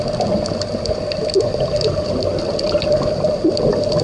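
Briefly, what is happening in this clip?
Scuba diver breathing through a regulator underwater.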